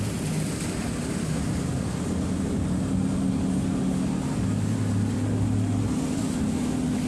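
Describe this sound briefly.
Mercury outboard engines of a 1999 Pro Line 2610 running steadily at cruising speed: a low, even drone under a rush of wind and water past the hull.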